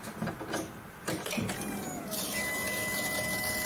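A few sharp clicks about a second in, then a steady electric whine that settles to one constant pitch: the in-tank electric fuel lift pump of a Ford 1.5 TDCi diesel running with the key held in the start position and the clutch not pressed, so the engine does not crank while air is bled out of the fuel system.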